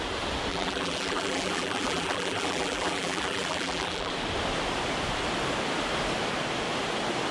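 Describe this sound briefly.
A fast mountain river rushing over rocks in whitewater rapids: a loud, steady roar of water.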